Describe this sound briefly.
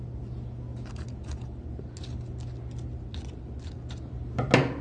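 Small handling sounds of potted succulent cuttings being worked by hand on a wooden table: scattered light clicks and rustles.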